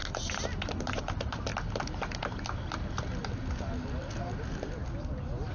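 A small group clapping: separate, uneven hand claps for about three seconds, then thinning out. Faint voices are heard in the background.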